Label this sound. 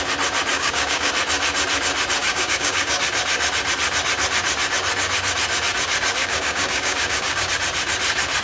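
hand sanding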